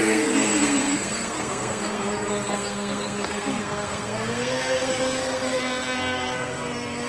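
Radio-controlled Canadair CL-84 tilt-wing model flying overhead, its propellers giving a buzzing drone. The pitch wavers, dips about three and a half seconds in, then rises and holds steady.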